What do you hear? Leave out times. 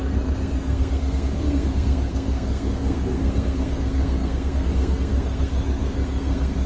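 Mercedes-Benz O405 city bus heard from inside the passenger cabin: a steady low engine and drivetrain drone with a constant hum.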